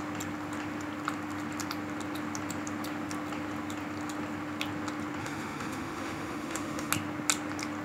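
A kitten eating chopped meat from a plastic tub: faint, irregular little clicks and smacks of chewing and licking, a few louder ones near the end, over a steady low hum.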